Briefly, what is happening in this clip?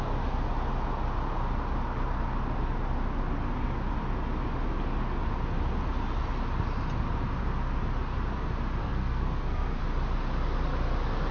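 Car driving along a road.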